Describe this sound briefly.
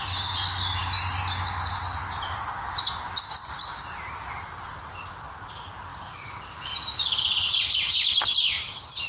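Small birds singing in bursts of high chirping phrases, separated by pauses, over a faint steady hiss.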